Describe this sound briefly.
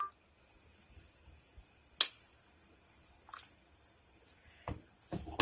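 Scattered sharp clinks and taps of a steel ladle knocking against a glass bowl and an aluminium pot as coconut milk is scraped out of the bowl and stirred into thick payasam; the taps come in clusters.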